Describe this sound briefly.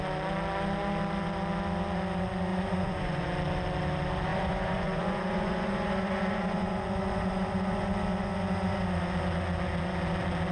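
Blade 350 QX quadcopter's brushless motors and propellers buzzing steadily in flight, heard close-up from the GoPro on the aircraft.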